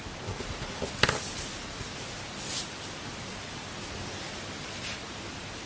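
A one euro cent coin being turned over by fingers and set down on a flat surface: a few light taps and rustles in the first second and a half, the sharpest about a second in, then a short scuff just under three seconds in, all over a steady hiss.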